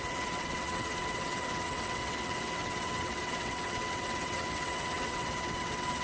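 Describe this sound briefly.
Steady drone of the camera helicopter's turbine engine and rotor, with a constant high whine that never changes in pitch.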